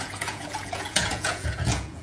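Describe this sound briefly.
Wire whisk beating a thin chocolate milk and cornstarch mixture in a stainless steel saucepan.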